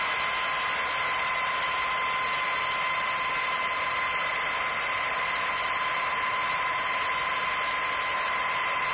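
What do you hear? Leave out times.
Flightline ground-support equipment running steadily: a constant engine or turbine drone with a steady high-pitched whine at two pitches over it.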